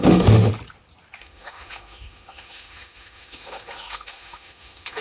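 Water splashing loudly in a plastic bucket for about the first second, then faint sloshing and rubbing as sweet potatoes are scrubbed by hand in the water.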